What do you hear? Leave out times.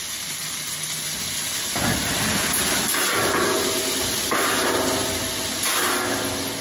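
River rock pouring out of the back of a dump truck onto a gravel drive.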